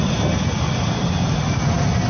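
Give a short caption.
A steady low rumble.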